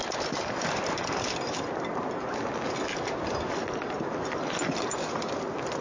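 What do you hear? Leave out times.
Metal climbing gear on a harness rack, carabiners and quickdraws, clinking in short scattered rattles as a climber moves up rock, over steady background noise.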